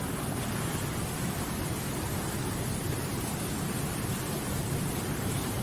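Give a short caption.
Whitewater rapids of a mountain stream rushing over boulders.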